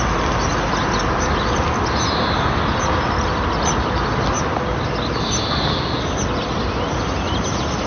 Via Gentile da Fabriano, Fano PU, Italia - Paesaggio sonoro con treno
La registrazione è stata realizzata con un registratore digitale Tascam DR-5 posizionato sopra il muro di cinta del centro storico di Fano davanti alla Rocca Malatestiana
Marche, Italia, May 2022